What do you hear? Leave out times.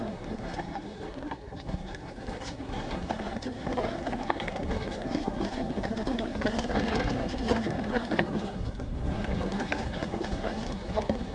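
Mountain bike descending loose, rocky dirt trail: tyres crunching over gravel and stones, with many small clicks and knocks from the bike rattling, under steady wind rush on the camera microphone.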